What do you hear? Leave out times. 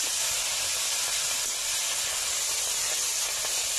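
Wet wasp larvae frying in hot oil in a steel wok.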